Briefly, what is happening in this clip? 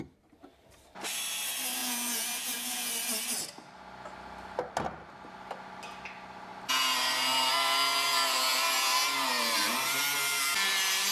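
Die grinder with a small cut-off wheel cutting sheet steel, a high whine and grind in separate runs.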